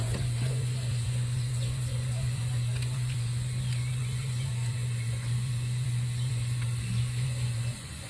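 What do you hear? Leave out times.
Small plastic clicks and handling noises as ink-supply tubes and their damper are fitted onto a printer's print head. Under them is a loud, steady low hum from an unseen machine.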